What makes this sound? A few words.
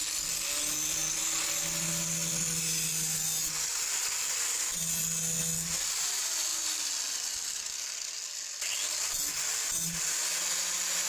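angle grinder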